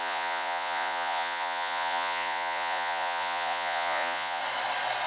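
Hand-held blow dryer running steadily on its lowest heat setting, a continuous rush of air with a faint whine underneath, blown onto a plastic bag covering the head.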